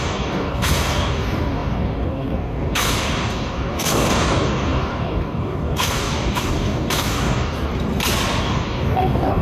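An honor guard's drill: about nine sharp clacks and slaps of rifles and stamping boots at uneven intervals, each ringing on in a large echoing hall. The loudest, a heavy thud, comes a little over three and a half seconds in.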